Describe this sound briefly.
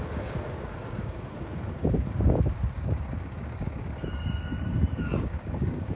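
Volvo A30F articulated dump truck's diesel engine running as it drives across dirt.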